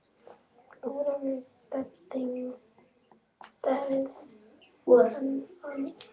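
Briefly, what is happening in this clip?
A child's voice in short, quiet bursts of talk.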